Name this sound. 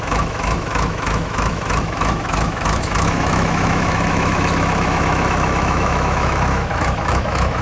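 backhoe engine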